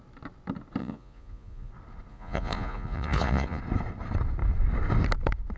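Handling noise right at the camera's microphone: rustling, scraping and sharp knocks as a caught mangrove snapper is brought up to the lens. It grows louder about two seconds in, with a low rumble, and the sharpest knocks come around three and five seconds in.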